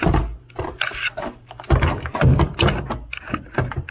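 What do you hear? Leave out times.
Irregular thunks and knocks of plastic parts on a Yamaha GP1800R jet ski being handled and pushed back into place after the ECU is reconnected.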